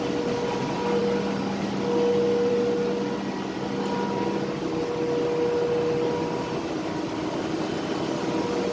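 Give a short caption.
Loud, steady machinery hum in a ship's engine room, with several steady tones that swell and fade a little over a constant rushing noise.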